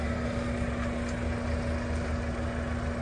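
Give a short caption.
Kubota farm tractor's diesel engine running steadily.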